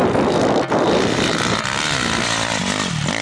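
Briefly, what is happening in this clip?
Enduro dirt bike engines revving as the motorcycles ride past.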